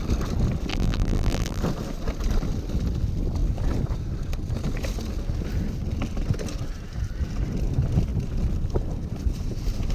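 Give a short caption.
Wind buffeting the microphone of a camera on a moving electric mountain bike, with knocks and rattles from the bike running over rough trail.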